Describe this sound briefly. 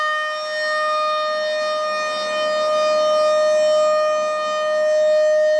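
American Signal RM-130 rotating mechanical siren sounding a steady single-pitch tone at full speed.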